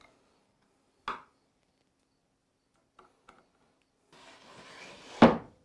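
Wooden drawer boards being handled on a wooden workbench top: a single knock about a second in, a few light clicks, then a board scraping across the wood that ends in a loud thud near the end.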